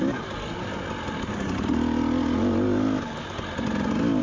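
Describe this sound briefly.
FPV quadcopter motors and propellers buzzing, the pitch rising and falling continually with throttle changes.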